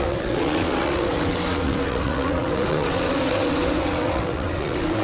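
A lone dirt super late model race car's V8 engine running at speed on a qualifying lap. Its engine note dips about two seconds in as the car sets up for a turn, then climbs back as it powers off.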